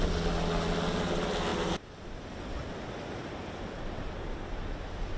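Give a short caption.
Amphibious assault vehicle's diesel engine running steadily while it swims.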